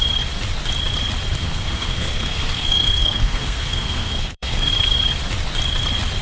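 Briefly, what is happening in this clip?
Steady rain falling.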